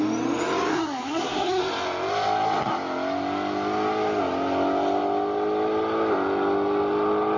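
Drag-racing Mustang's engine held at steady revs on the starting line, then launching and accelerating hard down the strip, the revs climbing and dropping back at each gear change, about two and a half, four and six seconds in.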